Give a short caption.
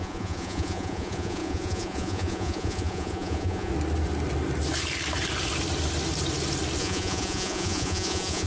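Pork chop frying in oil in a non-stick pan.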